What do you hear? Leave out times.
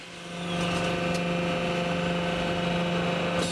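Steel grating welding machine running: a steady machine hum.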